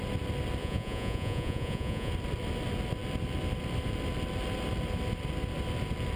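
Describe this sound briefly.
Electric motor and propeller of an FPV foam RC plane running steadily at speed, a constant whine heard from the onboard camera, over heavy wind rush on the microphone.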